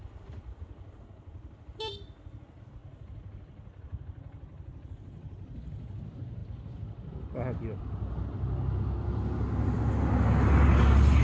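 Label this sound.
motorcycle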